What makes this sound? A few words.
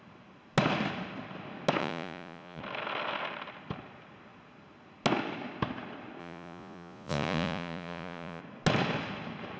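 fireworks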